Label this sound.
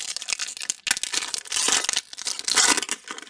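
foil wrapper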